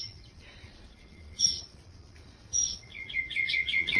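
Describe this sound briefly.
Sparrows chirping through a television speaker, in single short high chirps and quick rattling runs of calls.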